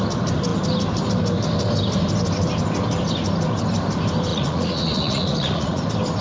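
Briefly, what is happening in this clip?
Pond-side ambience: swallows and house martins chirping repeatedly over a steady low hum of distant traffic.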